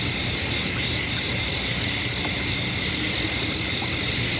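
Steady high-pitched chorus of night insects, crickets and the like, running on evenly without a break.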